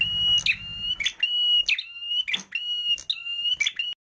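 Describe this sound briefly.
Male ashy tailorbird (prenjak merah) singing: loud, sharp, high chip notes on one repeated pitch, given in quick runs of two or three with short pauses between.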